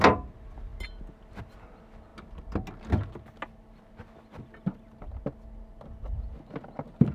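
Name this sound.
fridge door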